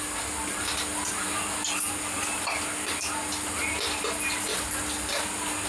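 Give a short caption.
Close-up eating sounds of two people eating with their hands: irregular small clicks and smacks of chewing and of fingers and food against plates, over a steady low hum.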